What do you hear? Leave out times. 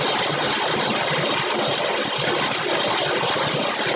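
High-powered countertop blender running loudly and steadily, blending spinach, banana, grapes and apple with water into a green smoothie.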